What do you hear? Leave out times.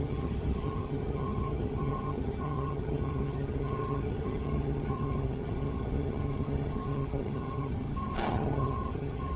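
Combine harvester backing down off a trailer: its engine runs steadily under a backup alarm beeping at an even pace.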